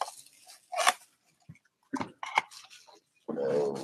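Scattered short crinkles, taps and scrapes of a Panini Obsidian Soccer cardboard box being opened and its single foil-wrapped pack handled. Near the end there is a brief low hum-like voice sound.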